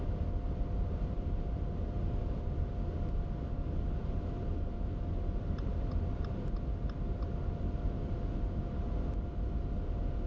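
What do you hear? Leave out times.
Subaru XV 2.0i's four-cylinder boxer engine held at high revs by the Lineartronic CVT near top speed, heard inside the cabin as a steady drone under heavy wind and road noise.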